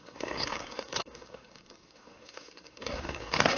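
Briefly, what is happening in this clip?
Chukar partridges calling, with men's voices low in the background.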